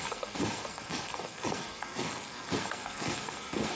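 A column of people marching in step on leaf-covered forest ground, their boots landing together about twice a second.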